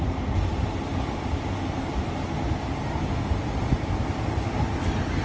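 Steady low background rumble, with a few louder low knocks of handling near the end.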